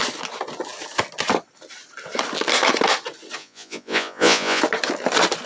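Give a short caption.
Cardboard toy box being torn open by hand, with its clear plastic blister pack crinkling and crackling as it is handled.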